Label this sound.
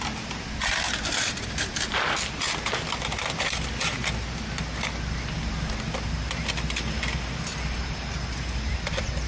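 camp gear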